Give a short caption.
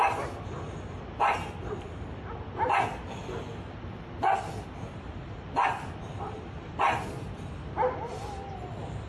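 Stray dogs barking at a horse, with sharp, repeated barks. A few irregular barks come first.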